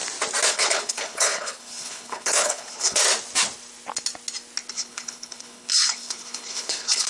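Metal clinking and scraping as threaded rod is fed through the holes of the grill's metal crossbar tube among its thin metal rods: an irregular string of small ticks and scrapes with a few sharper clinks.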